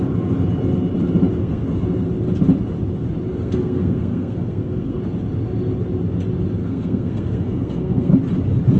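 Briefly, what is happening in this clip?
Car-carrying train (Autozug) running at speed.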